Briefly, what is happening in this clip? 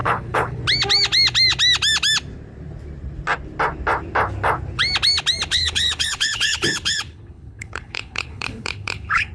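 Javan myna singing.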